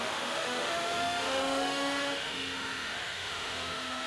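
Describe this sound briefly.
Yamaha MT-10's crossplane inline-four through a Scorpion Serket Taper exhaust, revving under load on a dyno.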